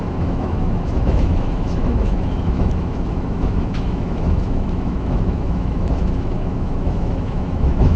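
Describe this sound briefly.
Steady engine drone and running rumble heard inside the cabin of a KiHa 54 diesel railcar.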